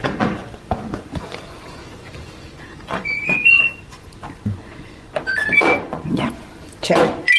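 Front-loading washing machine's control panel beeping as its buttons are pressed: two short rising chimes of three notes each, about halfway through and again a couple of seconds later, among clicks and knocks from the machine being handled.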